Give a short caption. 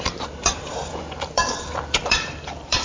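Metal spoon clinking and scraping against a stainless steel bowl, scooping up the last of the bibimbap, with about seven sharp clinks spread through.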